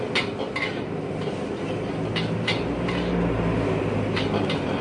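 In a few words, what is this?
wok ladle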